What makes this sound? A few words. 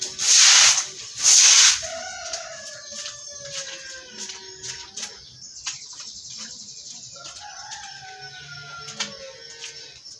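broom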